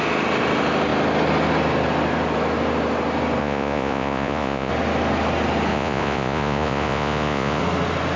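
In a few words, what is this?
tractor engine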